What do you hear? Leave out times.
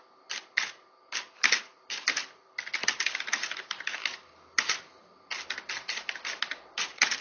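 Typing on a computer keyboard: runs of rapid key clicks in bursts, with short pauses between them.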